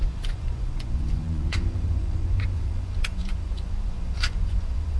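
A handful of light, sharp clicks from an ignition lock cylinder and its housing being handled and worked with the key, the sharpest about one and a half seconds in, over a steady low hum.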